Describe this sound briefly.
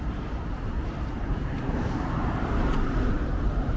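City street traffic.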